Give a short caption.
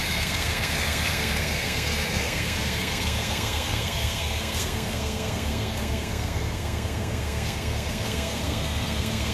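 Scania R500 truck's six-cylinder diesel engine idling steadily.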